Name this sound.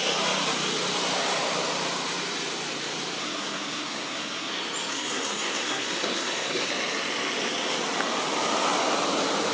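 ambient noise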